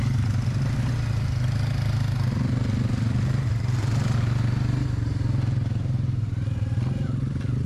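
Engine of an off-road vehicle running steadily, a loud continuous low hum with no sharp revs.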